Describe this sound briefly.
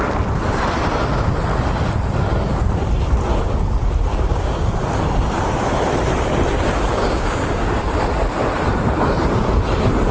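Wind buffeting the microphone over the steady wash of ocean surf, a loud continuous rushing noise with an uneven low rumble.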